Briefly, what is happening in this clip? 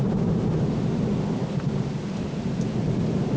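Thunder.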